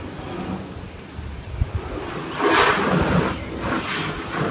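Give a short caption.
Water from a garden hose spray nozzle hitting the side of a car as it is rinsed, spraying in three louder stretches with quieter gaps between.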